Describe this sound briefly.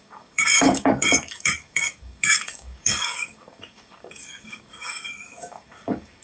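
Metal fork clinking and scraping against a frying pan while food is cut and picked up.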